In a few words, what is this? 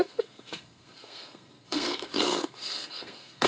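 baby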